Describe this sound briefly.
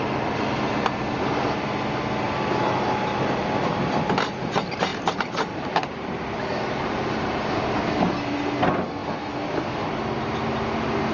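Kobelco crawler excavators' diesel engines running under work, a steady hum whose pitch shifts several times.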